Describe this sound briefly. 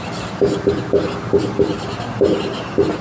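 Whiteboard marker squeaking against a whiteboard as a word is handwritten: a dozen or so short, irregular squeaks, one per pen stroke.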